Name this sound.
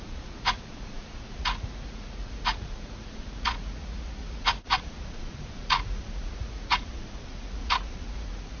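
clock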